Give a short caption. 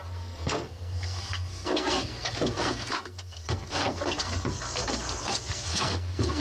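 Welding on a BMW's floor pan.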